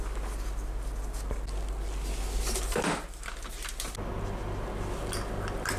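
Light handling of metal parts on a workbench: a steady low hum, then a single loud knock about two and a half seconds in, followed by a few short metallic clicks as the alternator and its pulley are handled.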